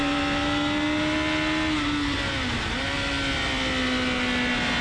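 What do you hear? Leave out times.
Sport motorcycle engine heard onboard at track speed over heavy wind noise, its pitch sinking and climbing with the revs through the corners. Several quick jumps in pitch mark gear changes, including downshifts.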